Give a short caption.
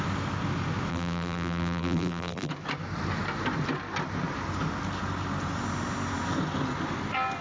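JCB backhoe's diesel engine running steadily under load while it digs a narrow trench in soil, with scattered knocks and scrapes from the bucket and earth.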